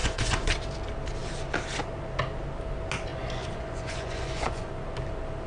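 Tarot cards being handled and laid out: a few scattered soft taps and flicks, over a faint steady hum.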